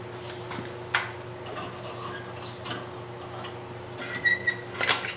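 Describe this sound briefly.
Light metal-on-metal clinks over a steady hum.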